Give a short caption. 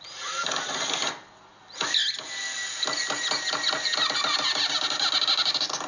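Power drill driving a screw into plywood.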